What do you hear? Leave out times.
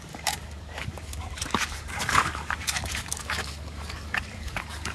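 Footsteps and a dog's paws crunching on lakeshore pebbles: irregular clicks and scrapes of stone on stone, over a steady low hum.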